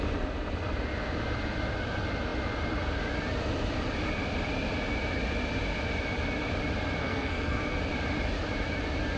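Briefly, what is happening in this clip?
Quadcopter drone's motors and propellers whining steadily, over a constant low rumble.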